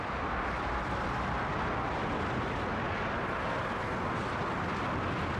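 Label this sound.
jet airliner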